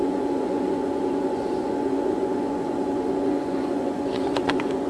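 Steady machine hum made of several fixed tones over a light hiss. Near the end a quick cluster of light clicks and taps comes in, the loudest one just before the end.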